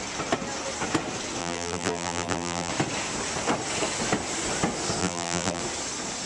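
Class 03 diesel shunter's Gardner engine running as the locomotive rolls slowly along the track, with irregular sharp knocks and clanks about every half second over a steady mechanical noise.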